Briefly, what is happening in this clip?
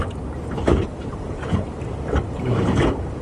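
Water slapping against the hull of a small moored boat rocking in a swell, with irregular knocks and wind on the microphone.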